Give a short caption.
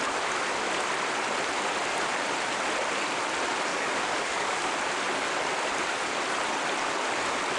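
Steady rush of stream water flowing over rocks, an even unbroken noise.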